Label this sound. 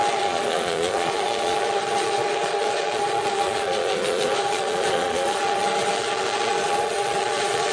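steam whistle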